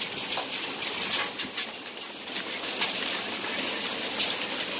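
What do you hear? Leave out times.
Small hailstones and heavy rain falling on a wet balcony floor: a steady hiss with many sharp, irregular ticks of hail striking.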